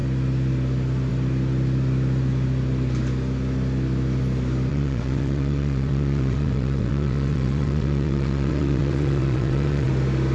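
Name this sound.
diesel engine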